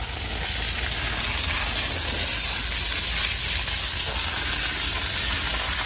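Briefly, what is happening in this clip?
Steady spray of water on stone stepping stones, washing play sand into the gaps between them.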